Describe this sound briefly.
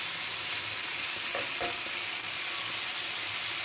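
Chicken thighs sizzling in their sauce in a stone-coated frying pan, a steady hiss. A few sharp clicks stand out.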